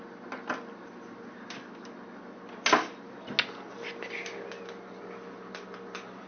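Scattered light clicks and taps of small plastic plugs and wires being handled and plugged together on a tabletop, the loudest knock about two and a half seconds in, over a faint steady hum.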